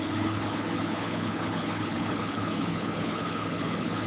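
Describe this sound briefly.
Steady mechanical hum with an even rushing noise, unchanging throughout.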